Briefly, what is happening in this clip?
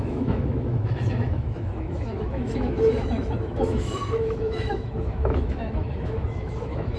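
Electric train heard from inside the front car, running with a low rumble as it slows into a station.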